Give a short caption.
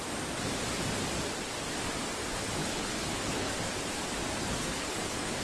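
Waterfall pouring steadily, a loud continuous rush of falling water, running high after a big storm.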